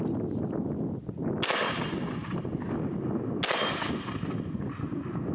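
UTAS XTR-12 semi-automatic 12-gauge shotgun firing three shots about two seconds apart, each with a ringing tail, the action cycling and ejecting a spent shell between shots.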